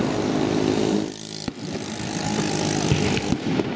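Fireworks display: a dense, continuous rushing crackle of many bursting stars, with a few separate sharp bangs in the second half.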